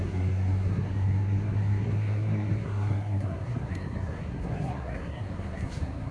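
Low steady hum of a car engine running nearby, fading out about halfway through, with faint distant voices.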